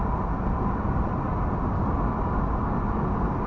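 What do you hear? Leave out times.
Steady engine and road noise inside a moving car's cabin, as picked up by a dashboard camera.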